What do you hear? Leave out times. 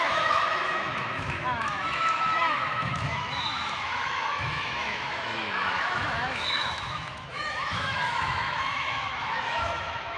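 Volleyball being played in a gymnasium: repeated thuds of the ball being hit and landing, under a steady mix of players' and spectators' voices calling and cheering, echoing in the hall.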